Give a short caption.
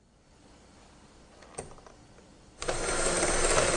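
Electric hand mixer beating egg yolks in a glass bowl.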